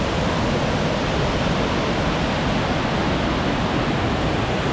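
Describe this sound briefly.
Loud, steady rush of water from a rain-swollen mountain valley stream, mixed with heavy rain.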